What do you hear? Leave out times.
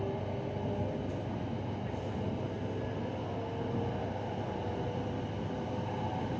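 Inside an SRT Red Line electric commuter train on the move: a steady rumble of wheels on rail.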